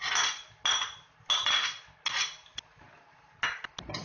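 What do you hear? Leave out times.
A spatula scrapes and knocks against a steel wok as noodles are stir-fried and tossed.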